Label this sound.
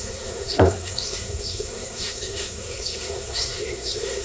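bird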